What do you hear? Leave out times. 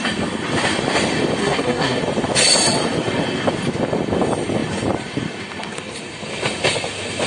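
Sabarmati Express passenger train running at speed, heard from an open coach window: a steady rumble of wheels on the rails with frequent irregular clicks and clatter from the track.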